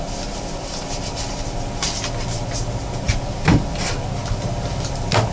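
Soft handling of a stack of trading cards over a low room hum, with a few faint clicks and two dull thumps, the louder about three seconds in and another near the end, as the stack is set down on the desk.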